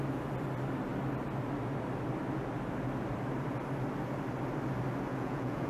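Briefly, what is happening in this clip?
Bombardier R142 subway train moving slowly along the track: a steady low hum and rolling noise from its motors and wheels on the rails, with no sudden knocks.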